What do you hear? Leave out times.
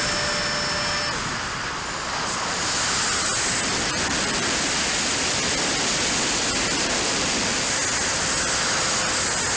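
Freewing T-33 electric ducted-fan model jet in flight, heard from a camera on the airframe: loud wind rush over the microphone with a thin, high fan whine.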